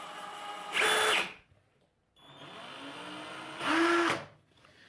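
Two cordless hammer drills run in turn on their variable-speed triggers: a genuine 18V DeWalt brushless drill and a counterfeit 36V 'DeWalt' with a brushed motor. Each runs slowly with a low hum, then speeds up to a loud, higher whine for about half a second and stops; the second run starts a little after two seconds in.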